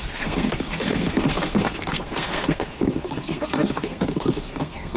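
Hens pecking cottage cheese from a plastic tray: rapid, irregular taps of beaks on the tray, several a second.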